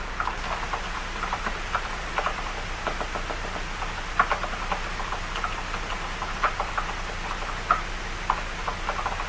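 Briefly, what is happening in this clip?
Typing on a mechanical keyboard with silent red switches that have been lubed and fitted with light SPRIT 20CN 25S springs (20 g actuation, 25 g bottom-out).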